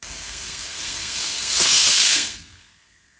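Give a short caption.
Aluminium pressure cooker on a gas flame whistling: two loud hissing jets of steam from its weight valve, the first swelling up, each stopping abruptly, which marks the carrots cooking under full pressure.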